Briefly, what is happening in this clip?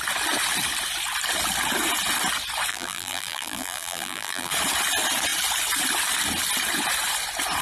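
An Irish wolfhound pawing and stamping in a shallow puddle, the water splashing and sloshing with many small splashes in quick succession.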